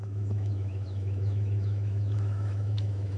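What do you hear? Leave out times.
Junk being rummaged and moved about in a curbside scrap pile.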